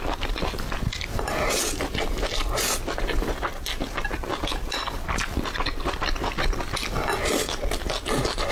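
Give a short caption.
People eating braised pork belly with rice: dense, irregular chewing and smacking, with utensils clinking and scraping against bowls and dishes.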